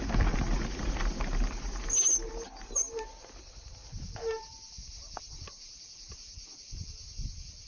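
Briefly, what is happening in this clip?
Insects chirring in a steady high drone.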